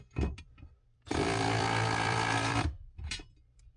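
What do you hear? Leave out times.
Installation tool work: scattered sharp clicks and knocks of tools and parts being handled.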